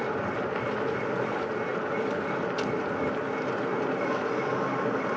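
A vehicle driving along steadily, giving a constant drone of engine and road noise.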